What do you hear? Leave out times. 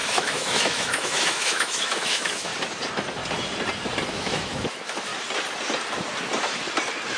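Arcade & Attica #18, a 2-8-0 Consolidation steam locomotive, running past with its train.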